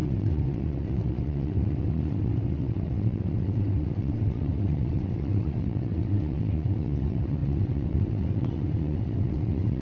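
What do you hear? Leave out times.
Steady low rumble of a jet airliner's cabin during the climb after takeoff, heard inside the cabin at a window seat.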